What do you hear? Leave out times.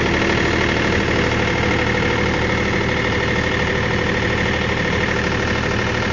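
Diesel generator set's engine running steadily just after starting, a loud, even engine hum.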